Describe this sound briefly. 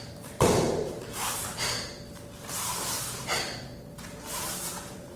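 A barefoot dancer moving on foam floor mats.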